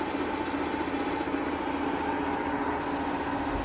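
SAEIL TMV-2 vertical milling machine's table power feed running steadily at its minimum feed rate of 60 mm per minute: an even mechanical hum with a low and a higher steady tone.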